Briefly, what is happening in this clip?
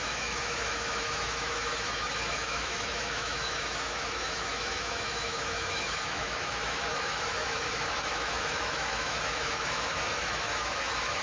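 Carriage sawmill running: steady machine noise from the saw and its log carriage as a tree-of-heaven log is carried past the blade.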